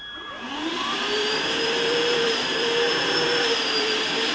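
ETENWOLF Vortex S6 portable inflator's electric motor and fan starting up in deflation (suction) mode. The whine rises in pitch over about the first second, then runs steadily over a rush of air.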